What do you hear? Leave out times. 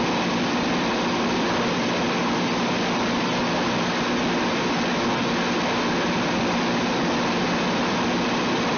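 Loud, steady hiss with a faint steady hum under it, unchanging throughout and with no speech: noise on a poor-quality old sermon recording.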